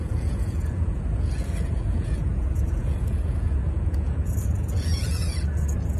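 Steady low rumble of wind buffeting the microphone, with the electric motor and gears of an RC rock crawler whirring as it crawls over tree roots; a brief higher whirr about four and a half seconds in.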